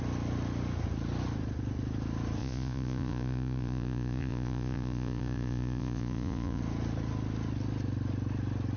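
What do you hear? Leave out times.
Jinling 250cc ATV engine running steadily while the quad is ridden along, its note holding even with little revving.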